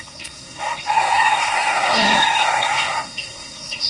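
A rooster crowing once: one long call of about two seconds that starts about a second in.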